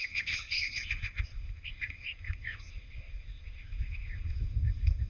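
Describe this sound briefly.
A flock of grey francolins (partridges) calling.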